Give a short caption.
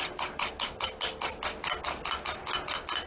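Egg whites being beaten by hand with a metal fork in a ceramic bowl.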